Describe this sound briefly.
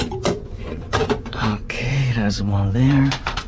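Metal cover of a refrigerator's evaporator fan assembly knocking and clattering against the cabinet as it is lifted into place and lined up with its screw holes.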